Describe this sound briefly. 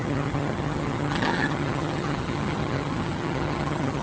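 A steady low rumble of trucks idling.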